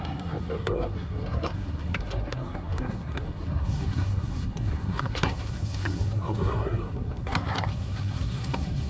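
Indistinct voices of people talking close by over a steady low rumble, with scattered clicks and rustles of plastic bags and plush toys being handled.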